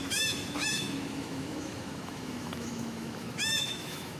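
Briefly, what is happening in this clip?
An animal calling.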